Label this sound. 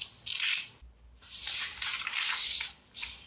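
paper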